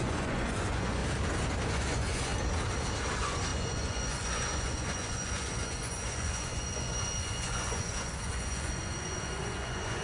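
Freight train cars rolling past on the rails, a steady rumble with thin high-pitched wheel squeal, gradually getting quieter as the train passes.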